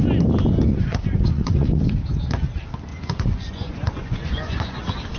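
Soccer balls being kicked on a grass field, a scattering of short sharp thuds, with voices of children and adults in the background that rise just after the start and again near the end.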